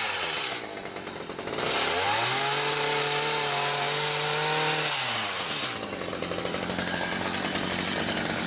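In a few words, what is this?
hedge trimmer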